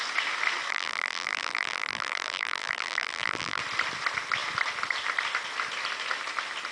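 Audience applauding: a steady patter of hand claps.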